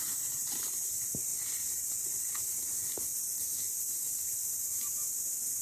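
Steady high-pitched chirring of an insect chorus, with a few faint light knocks and rustles of footsteps on dry straw mulch.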